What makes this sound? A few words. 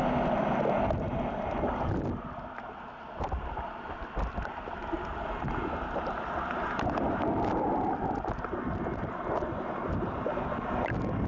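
water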